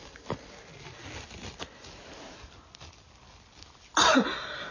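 Athletic tape being slowly peeled off the skin of a leg, with faint crackling and a few small ticks. About four seconds in, a short, loud vocal exclamation breaks in.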